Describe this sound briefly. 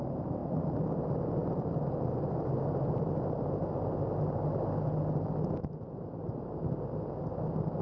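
Wind buffeting the microphone and wheels rumbling over pavement while riding an electric skateboard, loud and steady with a few brief dips.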